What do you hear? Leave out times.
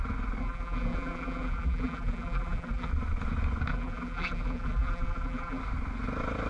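Dirt bike engine running at steady, low revs while ridden along a rough trail, picked up by a helmet-mounted camera, with a low buffeting rumble underneath and a few light clicks.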